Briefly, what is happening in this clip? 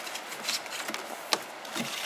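Bungee cord being pulled out through the holes of a kayak's plastic seat frame and hull: an irregular run of rubbing and scraping strokes with a few sharp clicks.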